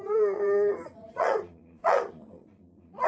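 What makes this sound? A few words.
dog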